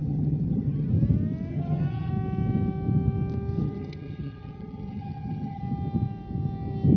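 Parkzone Icon A5 RC foam plane's electric motor and propeller whining. The pitch rises about half a second in as the throttle opens, then holds steady and sags slightly near the end. Wind rumbles on the microphone throughout, louder near the end.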